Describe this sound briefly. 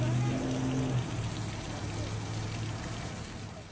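A sport motorcycle's engine idling steadily.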